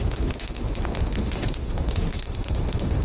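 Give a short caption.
Dense, irregular crackling: many sharp clicks over a low rumble.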